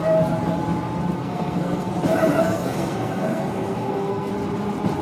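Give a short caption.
Blackpool Balloon double-deck electric tram running on its rails, heard from the driver's cab: a steady motor hum and running noise.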